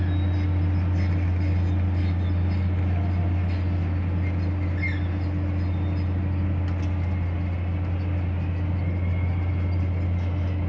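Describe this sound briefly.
Tracked excavator's diesel engine running steadily.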